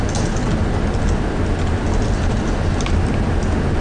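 Typing on a computer keyboard: a string of light, irregular key clicks over a steady low hum.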